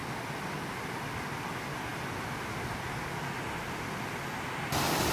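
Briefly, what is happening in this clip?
Waterfall and creek water rushing over layered rock ledges, a steady hiss.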